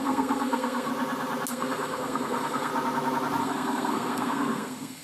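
A motor running with a steady hum that stops about five seconds in, with one sharp click about one and a half seconds in.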